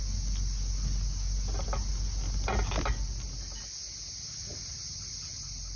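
Steady high-pitched chirring of crickets or other insects. In the first half come a few short rustles and soft knocks as twine is pulled and tied around a cloth-covered jar.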